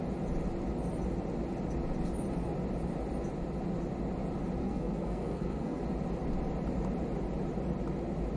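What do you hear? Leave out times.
Cabin noise inside an Airbus A320-214 taxiing: a steady low hum of its CFM56 engines at taxi power with a rumble from the airframe and wheels.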